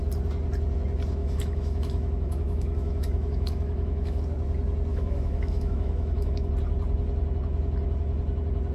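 A Choco Heim wafer stick being chewed, with scattered faint crisp clicks over a steady low hum.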